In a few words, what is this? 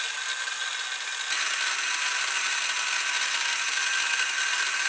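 automaton gears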